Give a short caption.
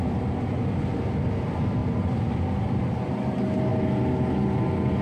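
Combine harvester running while it cuts soybeans, heard from inside the cab.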